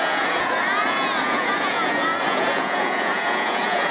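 A large group of schoolboys' voices raised together in unison, held at a steady, loud level with no breaks.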